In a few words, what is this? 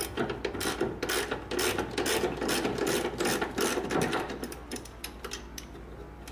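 ratchet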